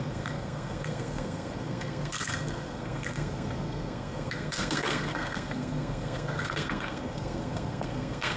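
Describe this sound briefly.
Handling noise: a few scattered clicks and short rustles.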